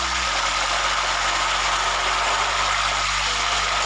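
Cassava (tapioca) chips deep-frying in hot oil, sizzling hard with a steady hiss after a little salt-and-turmeric water has gone into the oil. The sizzle grows louder over the first second and then holds.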